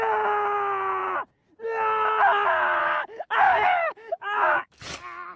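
A man's loud, drawn-out cries and yells in several bursts, the first held steady and the later ones wavering and falling in pitch, with a short sharp hit near the end.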